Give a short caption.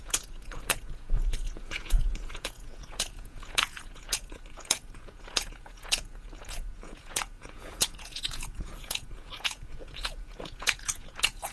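Close-up chewing and biting of a glazed sotteok skewer of rice cake and sausage.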